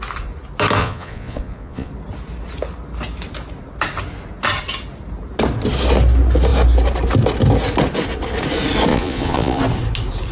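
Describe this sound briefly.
Handling sounds as a keyboard, mouse and metal laptop stand are taken out of a cloth wrap and set on a desk: cloth rustling with scattered knocks and clatters.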